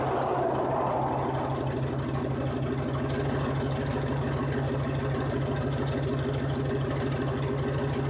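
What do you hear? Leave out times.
2001 GMC 3500 pickup's engine idling steadily through its exhaust, warming up after a cold start.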